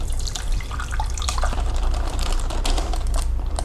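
Soup being poured and sloshing into a small electric cooking pot, with scattered light clicks and knocks of plastic takeaway containers. There is so much broth that the hot-pot ingredients barely fit.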